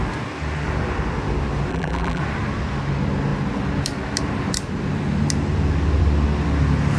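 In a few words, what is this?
traffic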